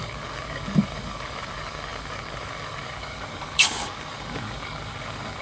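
Small jeweller's torch on a number three tip burning with a steady hiss as it heats a silver solder joint. A brief, sharp burst of noise about four seconds in, and a faint knock about a second in.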